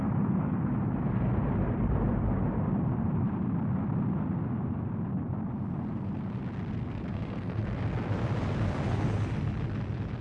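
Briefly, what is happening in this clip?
Rocket engine firing through lift-off and climb.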